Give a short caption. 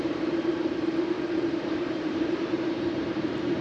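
Steady urban background drone over a general hiss.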